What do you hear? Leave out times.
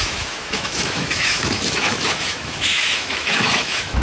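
Truck reversing.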